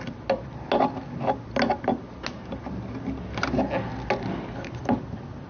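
Tip of a small screwdriver clicking and scraping against the metal group head of a Sirena espresso machine as a new rubber brew head gasket is pushed down into its groove: a dozen or so sharp, irregular clicks.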